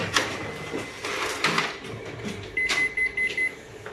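Ricoh MP 5002 copier's automatic document feeder running and pulling in an original, with clicks and mechanical noise. About three seconds in come four short high beeps: the copier's warning that the original has jammed in the feeder.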